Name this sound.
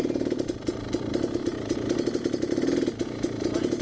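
dirt bike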